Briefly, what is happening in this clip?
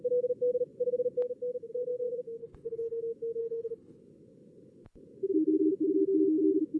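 Simulated Morse code (CW) contest traffic from SkookumLogger's practice mode: fast keyed tones at several pitches, about 300 to 500 Hz, in bursts with short gaps, sometimes two or three stations sending at once. Under them runs a steady hiss of simulated band noise, narrowly filtered.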